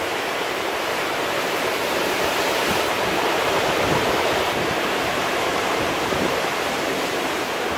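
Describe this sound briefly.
Ocean surf breaking and washing over rocks.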